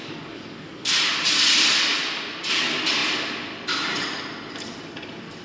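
Scraping and rustling as parts are handled at the wall of a corrugated steel grain bin, echoing inside the bin. There are three bursts, the loudest about a second in.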